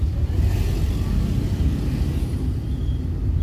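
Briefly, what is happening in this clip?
Car driving on a road, heard from inside the cabin: a steady low rumble of engine and tyres.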